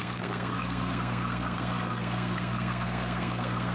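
Water draining and trickling through a bell siphon in a clay-pebble grow bed, heard close up from inside its PVC media guard, over a steady low hum. The siphon is in full flow, pulling the water down out of the bed.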